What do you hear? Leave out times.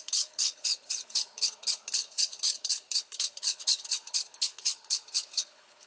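Metal spoon scraping a blackened metal spoon, quick repeated rasping strokes in runs with short pauses, stripping off the dark deposit left by electrolysis.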